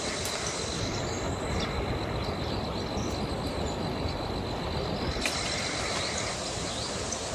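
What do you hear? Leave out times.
Outdoor ambience.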